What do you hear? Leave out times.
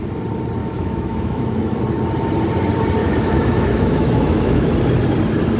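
A diesel-hauled passenger train pulling into the station, its locomotive and carriages running along the platform on steel rails.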